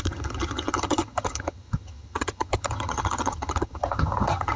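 Small screwdriver turning out a screw from the plastic back case of a Sanyo M4430 cassette player: faint scratchy clicks and ticks, with one sharper click about four and a half seconds in.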